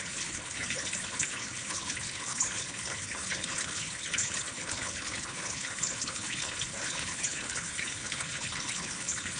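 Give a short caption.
Steady spring rain falling, a constant hiss with many small dripping ticks.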